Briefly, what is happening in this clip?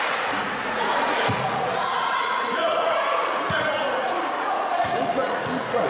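Basketball bouncing on a hardwood gym floor during play, under a steady din of many spectators' voices and shouts echoing in a large gymnasium.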